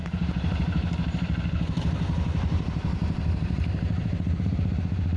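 A motorcycle riding slowly past close by, its small engine running steadily with a fast even beat.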